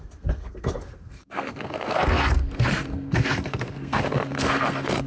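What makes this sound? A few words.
footsteps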